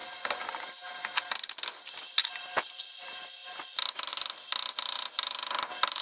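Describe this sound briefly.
Rapid, irregular metallic clicks and knocks of a hammer and hand tools on a transformer's steel core as the copper coils and spacers are worked free.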